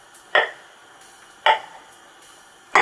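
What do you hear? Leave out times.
A metal utensil clanking against a stainless-steel cooking pot about a dozen times at irregular intervals, each strike ringing briefly. This is typical of knocking a skimmer on the pot while skimming scum off boiling beef short ribs.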